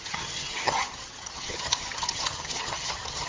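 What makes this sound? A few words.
whisk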